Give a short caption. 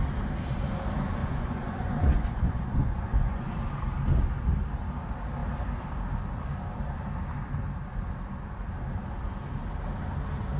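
Steady low rumble of road and engine noise inside a car's cabin in slow, heavy highway traffic.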